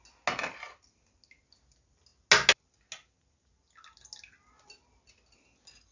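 Water splashing and dripping as handfuls of wet boiled spinach are lifted out of a bowl of cold water and dropped into a mixer-grinder jar. The loudest is a short splash about two seconds in, followed by softer scattered drips and handling noises.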